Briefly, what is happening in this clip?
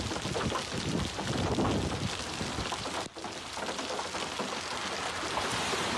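Heavy rain pouring down steadily, loud, with a dense patter of drops landing close to the microphone.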